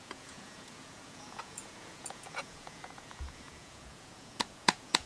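Light clicks and knocks of a plate and a pudding bowl being handled to turn out a set pudding, with a soft thump past the middle and then four quick sharp taps about four and a half seconds in.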